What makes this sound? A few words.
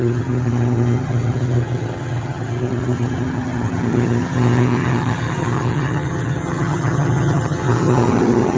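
lawn mower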